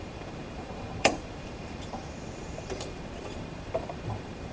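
A few short sharp clicks and taps from hands rigging a soft plastic trick worm onto a hook, the sharpest about a second in, over a low steady hiss.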